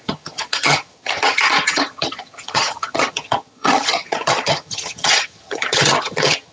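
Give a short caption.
Cardboard hobby box of trading-card packs being opened and the packs' foil wrappers torn and crinkled: many short, irregular bursts of tearing and rustling.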